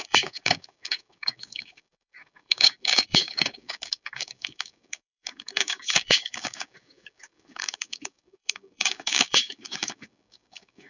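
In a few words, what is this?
card pack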